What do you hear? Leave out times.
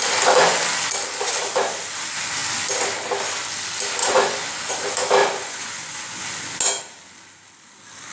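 Masala macaroni sizzling steadily as it fries in a metal kadai on a gas flame.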